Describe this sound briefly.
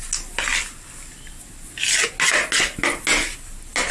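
Metal spoon scraping and knocking against the inside of a plastic bowl while scooping out whipped cream: a run of short, irregular scrapes and taps.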